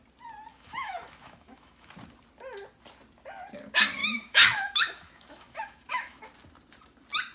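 Siberian husky puppies about two and a half weeks old squealing and yelping in short, high-pitched cries that fall in pitch. They are quieter at first and get loud from about three and a half seconds in, with another loud burst near the end. These are hungry puppies fussing to nurse from their mother.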